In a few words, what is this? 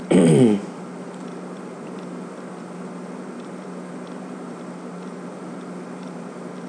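ticking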